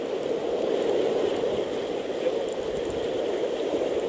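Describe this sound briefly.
Steady roar of surf breaking and washing over rocks.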